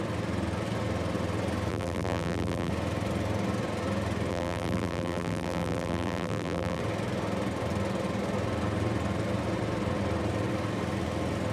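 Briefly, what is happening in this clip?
Diesel engine of a Liebherr R 984 crawler excavator running steadily as the machine works onto a lowboy trailer.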